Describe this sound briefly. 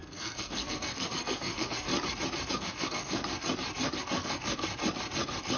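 Gasless flux-core MIG arc welding on an EENOUR MIG120L 100 V inverter welder.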